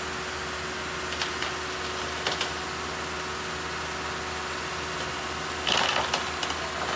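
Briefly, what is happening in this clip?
Diesel engine of a Cat CS533 single-drum road roller idling steadily, broken by a few short sharp knocks.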